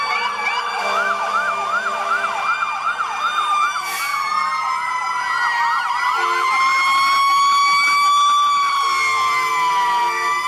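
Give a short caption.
Sirens of several fire trucks pulling out one after another, overlapping. Some are in a slow rising-and-falling wail and others in a fast yelp, over the trucks' engines.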